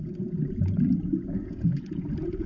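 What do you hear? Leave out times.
Muffled underwater sound picked up by a GoPro held just below the sea surface: low sloshing and gurgling water with irregular knocks and bubble pops.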